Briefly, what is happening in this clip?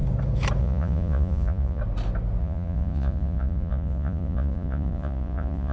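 Scania P410 truck's diesel engine running with road rumble, heard from inside the cab on the move.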